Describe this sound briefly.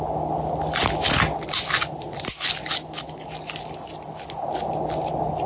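Hands working glossy glitter slime and handling plastic slime containers.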